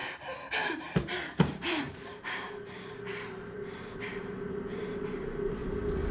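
A person's breathy gasps with two sharp knocks close together, then a steady droning tone that slowly swells.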